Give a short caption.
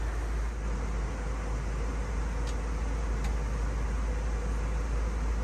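Airbus A320 cabin noise in cruise: a steady, loud low rumble of engines and airflow, with a faint steady tone above it.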